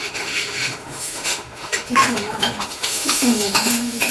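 Metal pots and kitchen utensils clattering, with a sharp ringing clank about two seconds in and several lighter clinks near the end.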